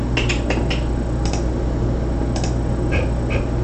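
Scattered clicks of typing on a computer keyboard, a quick run in the first second and then single taps, over a steady low hum.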